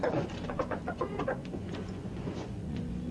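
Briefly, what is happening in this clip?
Domestic chicken clucking, mixed with knocks and clatter from a wooden animal cage.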